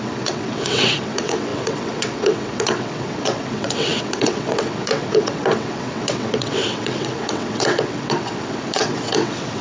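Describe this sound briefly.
Irregular light clicks and taps of a metal loom hook and fingers on the pegs of a plastic loom board as rubber loom bands are pulled over, with a few brief scrapes.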